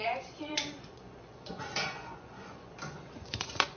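Kitchen handling noise: scattered clicks and clatter of cookware and a food tray being handled, with a tight cluster of sharp clicks near the end. A voice is faintly heard in the first second.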